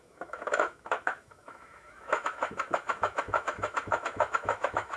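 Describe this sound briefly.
Nerf Stryfe flywheel blaster firing.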